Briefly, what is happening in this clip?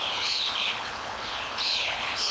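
Small birds chirping: many short, high calls repeating over and over.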